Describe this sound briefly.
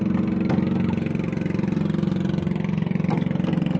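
Steady hum of a motorboat engine running at a constant speed, with a few faint knocks.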